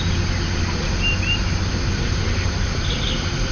Mountain road, There was a lot of heavy locomotives in the morning of the holidays, The sound of birds, Binaural recordings, Sony PCM D100+ Soundman OKM II